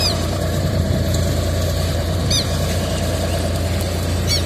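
Tractor engine running steadily while it pulls a sweet potato planter through the soil. Three short, high squeaks come about two seconds apart.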